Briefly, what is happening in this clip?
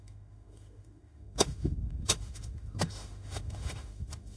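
A hoe chopping into wet, sandy soil.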